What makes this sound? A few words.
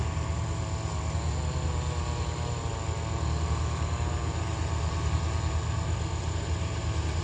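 combine harvester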